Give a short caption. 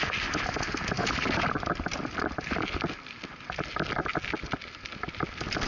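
Scott Aspect 35 hardtail mountain bike riding fast down a rough dirt and stone singletrack: steady tyre noise on the trail with constant rattling and knocks from the frame and components over bumps, mixed with wind noise on the action cam's microphone.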